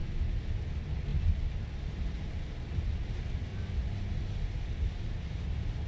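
Heavy rain drumming on a first-generation Toyota Alphard's windscreen and body, heard inside the cabin at highway speed, with a steady hiss over a low rumble of tyres and road noise.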